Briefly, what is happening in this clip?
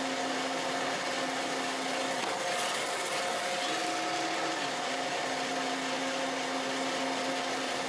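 Roomba robot vacuum running, heard from on top of it: a steady whir and hiss of its vacuum motor and brushes.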